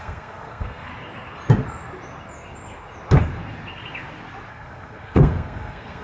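Four sharp knocks a second or two apart, the loudest about five seconds in, over a faint steady hiss, with a few faint bird chirps between them.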